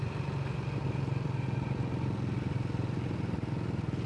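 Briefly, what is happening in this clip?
Motorcycle engine running at a steady speed, heard on board while riding, under a steady rush of wind and road noise.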